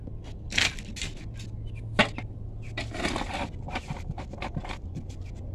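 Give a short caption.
Hand digging in stony earth: irregular scrapes and knocks of a digging tool against soil and rock.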